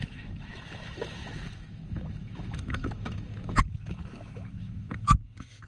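Knocks and clatter on a small fishing boat, with two sharp bangs about three and a half and five and a half seconds in, over a low steady hum.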